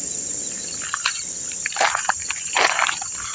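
Footsteps crunching on gravel, about four paced steps starting a little over half a second in, over a steady high chirring of insects such as crickets.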